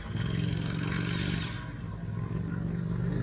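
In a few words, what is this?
vehicle engine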